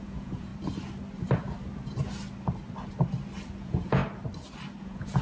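Pizza dough being kneaded by hand in a ceramic bowl: irregular soft thumps and knocks as the hands press and push the dough against the bowl, the loudest a little past three and a half seconds in, over a steady low hum.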